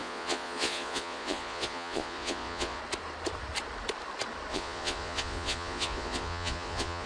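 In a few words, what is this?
mortar and pestle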